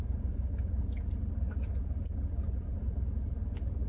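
Steady low hum of a car idling, heard from inside the cabin, with faint chewing and a few small clicks on top.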